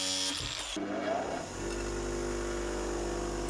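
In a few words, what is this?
grinder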